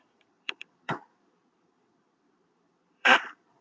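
A man's short throat noise about three seconds in, preceded by a few faint short clicks.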